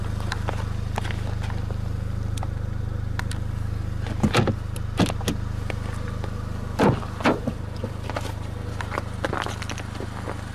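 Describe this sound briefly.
Scattered clicks and knocks of a car's body and trim being handled, over a steady low hum.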